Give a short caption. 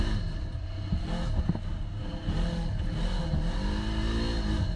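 Polaris RZR side-by-side's engine, heard from the driver's seat, revving up and falling back again and again as it is driven along a rough dirt trail, over a constant loud rumble.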